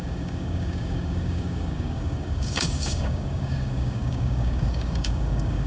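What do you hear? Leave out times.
2011 Nissan Murano's 3.5-litre V6 engine and road noise heard inside the cabin as it pulls away and drives slowly at about 20 mph, the engine near 2,000 rpm.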